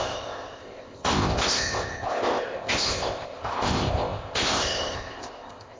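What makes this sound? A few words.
gunshot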